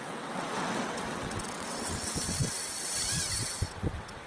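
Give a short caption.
Outdoor wind and sea noise: a steady rushing that fades in.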